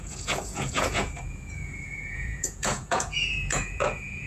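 Irregular clicks and taps of a metal fork poking and scraping minced chicken loose inside the hopper and around the blades of a red plastic hand-crank chopper. A faint, thin, high steady tone sounds twice in the background.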